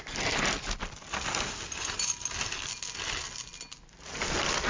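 Plastic liner bag of a cereal box crinkling as it is pulled open and handled. Near the end, corn puffs are poured out of the box.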